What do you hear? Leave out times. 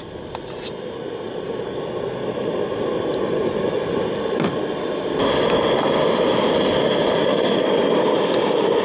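A series of sharp clicks, clinks and knocks, some ringing briefly.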